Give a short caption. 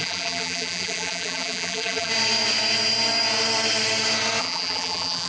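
Holybro X500 quadcopter hovering: a steady hum from its motors and propellers.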